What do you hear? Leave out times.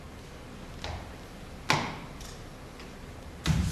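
About five heavy thumps or knocks at uneven intervals, each trailing off briefly.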